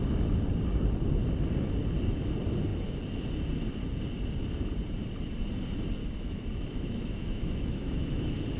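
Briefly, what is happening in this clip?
Airflow buffeting a pole-mounted action camera's microphone during a tandem paraglider flight, a loud, steady, low rumbling wind noise.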